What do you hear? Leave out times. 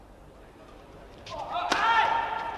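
Badminton doubles rallies: sharp, irregularly spaced racket strikes on the shuttlecock and footwork thuds, with shoes squeaking on the court and voices now and then.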